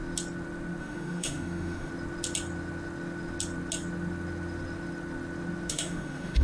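Irregular sharp clicks from working a computer, about eight of them, some in quick pairs. Under them runs a steady low electrical hum with a thin high whine.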